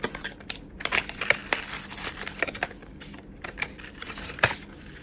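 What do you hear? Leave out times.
Cardboard packaging and paper inserts being handled: rustling, scraping and small clicks as the box's inner tray and printed guides are lifted out.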